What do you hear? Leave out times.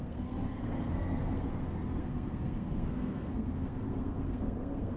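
Road traffic heard from a moving bicycle: a steady low rumble.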